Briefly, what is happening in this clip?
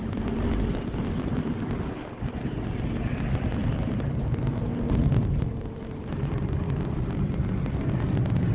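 Steady engine and road noise heard from inside a moving Tempo Traveller minibus in city traffic.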